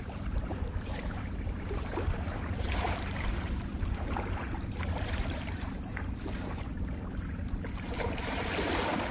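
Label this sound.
rushing noise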